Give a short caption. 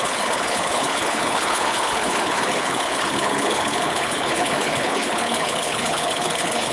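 Class 67 diesel locomotive idling at a standstill, its EMD two-stroke V12 running steadily with a constant whine.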